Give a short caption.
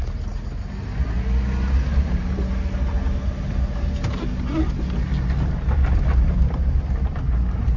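Suzuki Jimny driving slowly along a rough dirt track, heard from inside the cabin: a steady low engine and road rumble with a few light clicks.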